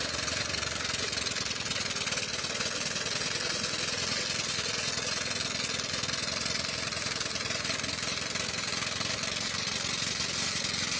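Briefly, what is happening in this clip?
Homemade miniature steam traction engine running at full steam pressure, its exhaust beating rapidly and evenly with a hiss of steam. It grows steadily louder as the engine drives closer.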